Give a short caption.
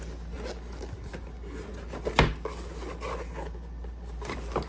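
Cardboard and plastic packaging being handled: a box flap opened and an inner cardboard tray with a clear plastic window slid out of its sleeve, with scraping, rustling and scattered sharp clicks and taps.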